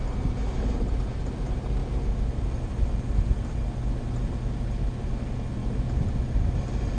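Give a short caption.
Vehicle driving along a dirt road: a steady low rumble of engine and tyres on the unpaved track, with no change in speed.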